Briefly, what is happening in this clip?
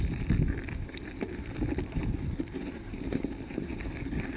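Wind rushing over the microphone and rumble from a bicycle ridden over a rough, snowy trail, with a few sharp knocks from the bike.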